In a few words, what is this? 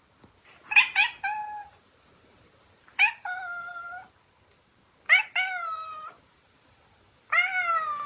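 cat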